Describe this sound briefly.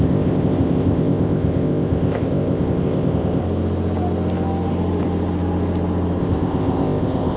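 Diesel engine of a JR Hokkaido H100 electric-drive (diesel-electric) railcar running, heard in the cabin above the powered bogie, a steady low hum of several tones.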